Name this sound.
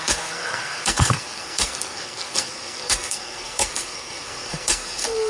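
knocks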